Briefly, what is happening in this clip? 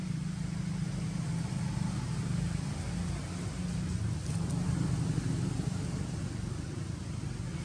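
A motor engine running steadily with a low rumble.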